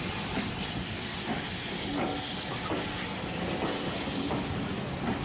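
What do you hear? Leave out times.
Steam-hauled passenger train behind Bulleid Battle of Britain class Pacific No. 34081 pulling away past the listener. Its carriages' wheels click over the rail joints over a steady hiss of steam.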